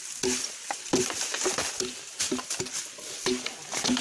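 Machete blade hacking and splitting a green bamboo culm: about a dozen sharp, irregular knocks with splintering, some strikes ringing briefly, as the hollow stalk is cut open to get at the bamboo worms inside.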